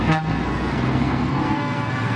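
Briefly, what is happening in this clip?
Truck air horns sounding a loud, steady multi-tone chord.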